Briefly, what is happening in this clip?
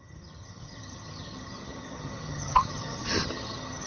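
Tropical rainforest ambience fading in: a steady high-pitched insect drone.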